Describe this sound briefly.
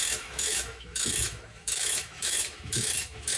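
A vintage Hoover canister vacuum cleaner being handled while switched off.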